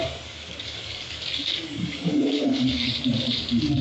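Whiteboard eraser wiping across the board, a faint run of short rubbing strokes starting about one and a half seconds in.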